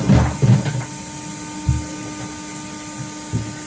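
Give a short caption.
Hands spreading blanched almonds with a little oil over a parchment-lined baking tray.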